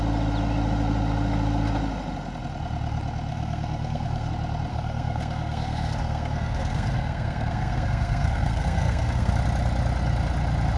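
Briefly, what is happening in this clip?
Diesel engine of a JCB 3DX Xpert backhoe loader running steadily under load as it digs and dumps soil into a trolley, with a tractor engine running alongside.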